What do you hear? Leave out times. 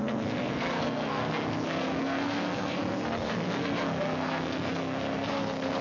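Pickup truck engine running under load as it tows a mattress rider through shallow water.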